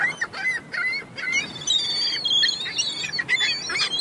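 A group of downy seabird chicks peeping: many short, high, rapid calls overlapping one another, busiest about halfway through.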